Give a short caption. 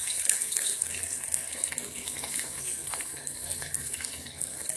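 Flour-battered eggplant slices sizzling steadily in hot oil in a wok, with a metal spatula knocking and scraping against the wok a few times as the slices are turned.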